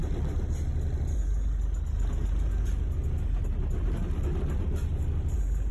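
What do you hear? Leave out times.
Two 18-inch subwoofers in a box behind the seats play loud, deep bass inside the vehicle cabin. The low rumble stays steady and close to the recording's loudest level.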